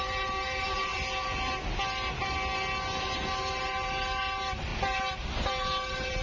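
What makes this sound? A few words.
train horn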